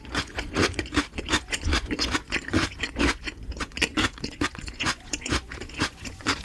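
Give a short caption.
Close-miked chewing of sauce-coated boneless yangnyeom fried chicken, with crisp crunches and wet, sticky mouth sounds.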